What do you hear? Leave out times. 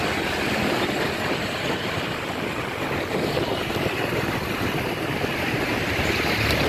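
Wind rushing over the microphone of a moving motorbike, over the road and traffic noise of a busy street.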